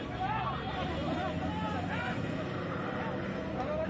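Several people's voices talking and calling out over the steady running of a vehicle engine.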